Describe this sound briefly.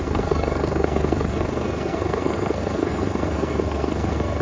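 Helicopter rotor and turbine engine running steadily, heard from inside the cabin.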